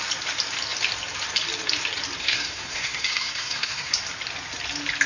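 Slice of buttered bread frying in shallow vegetable oil in a pan: a steady sizzle dotted with many small, irregular pops and crackles.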